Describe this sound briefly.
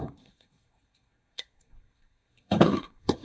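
Scissors snipping ribbon ends.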